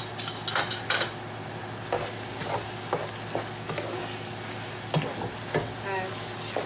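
A utensil stirring ground beef in a frying pan, knocking and scraping against the pan over a steady sizzle of the meat browning. There is a quick run of knocks at the start, then single taps every half second or so.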